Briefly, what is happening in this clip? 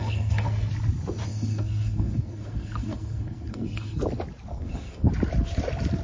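Water lapping and slapping against the hull of a small fishing boat.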